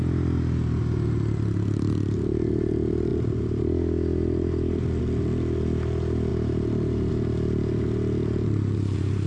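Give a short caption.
Kawasaki KLX110R pit bike's single-cylinder four-stroke engine through a Big Gun EVO full exhaust, running under riding load on a dirt trail. The revs rise and fall over and over as the rider works the throttle and shifts gears.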